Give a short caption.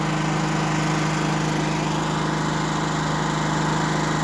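Grip 13 hp single-cylinder petrol generator engine running steadily with its fuel valve closed, using up the fuel left in the carburettor.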